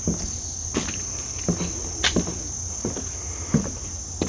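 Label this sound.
footsteps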